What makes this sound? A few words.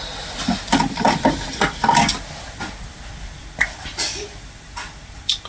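makeup products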